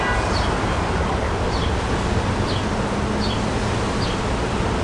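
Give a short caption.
Steady rumble of an R160 subway train running away along the elevated track.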